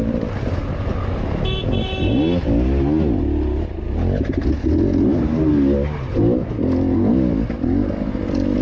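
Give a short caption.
Enduro dirt bike engine revving up and down continuously as it is ridden over a trail. Three short high-pitched tones cut in briefly.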